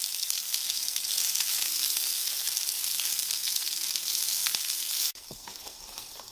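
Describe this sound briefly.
Meat sizzling hard on the grill plate of a small tabletop charcoal-style grill, the hot plate spitting steadily.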